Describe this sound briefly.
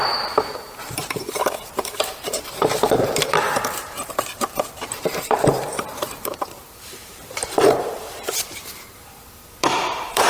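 Metal hand tools and knife parts clinking and knocking on a workbench.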